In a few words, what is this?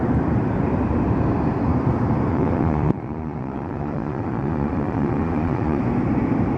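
airfield ambience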